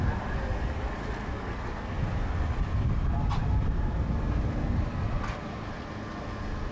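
Steady low rumble of distant vehicle engines, with two faint clicks in the middle.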